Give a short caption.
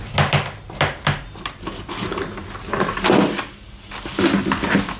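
A run of knocks and clacks as stained glass panels and tools are picked up and set down on a wooden workbench.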